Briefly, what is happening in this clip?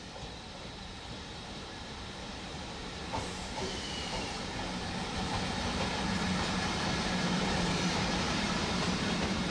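An EF64 electric locomotive hauling a Mani 50 van passes through a station, a steady low hum under a running rumble of wheels on rails.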